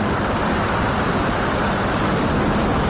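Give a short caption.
Multiplex FunCub's electric motor and propeller running in flight, heard from a camera on the plane: a steady propeller drone with a thin high whine, under loud rushing wind.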